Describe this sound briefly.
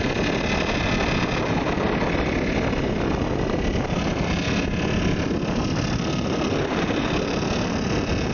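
Strong wind blowing across the microphone over a small portable generator running steadily, at an even level throughout.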